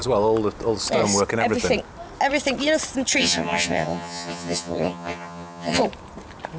Efford Walk One: More about the Showmans Guild - More about the Showmans Guild
Plymouth, UK, 14 September 2010, 08:28